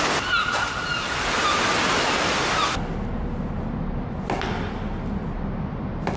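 Ocean surf washing on a beach, with a few short high tones over it. About three seconds in it cuts off abruptly to a muffled low rumble with a couple of sharp clicks.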